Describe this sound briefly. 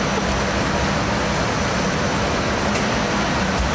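Steady roar of commercial kitchen ventilation with a low hum, and a few light knocks.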